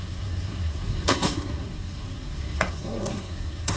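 Sliced ampalaya sizzling in a frying pan as a spatula stirs it, with sharp scrapes and knocks of the spatula against the pan about a second in, near three seconds and near the end; the knock about a second in is the loudest.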